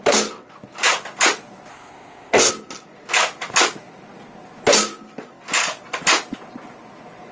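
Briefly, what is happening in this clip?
Nerf blaster firing foam darts shot after shot.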